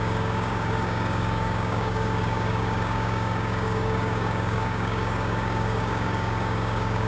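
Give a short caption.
Wolfe Ridge Pro 28C log splitter's engine running steadily at an even speed, a constant low hum with a steady higher tone over it.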